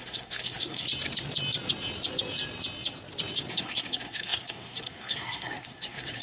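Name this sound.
knife scraping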